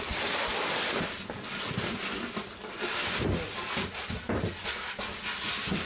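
Rustling and scraping of cardboard, foam and plastic packaging as headlight housings are pulled out of their box, with a few dull knocks about halfway through and near the end.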